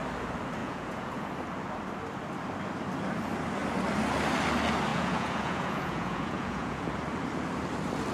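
Street traffic noise, with a motor vehicle passing: the noise builds to its loudest about halfway through and then fades.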